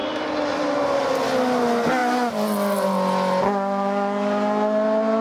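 Rally car engine at speed: its revs fall as it slows for a corner, with two brief sharp cracks about two and three and a half seconds in, then climb steadily as it accelerates away.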